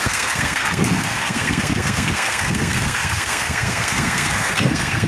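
Heavy rain with hail falling, a steady loud hiss that cuts in abruptly a moment in, with an uneven low rumble underneath.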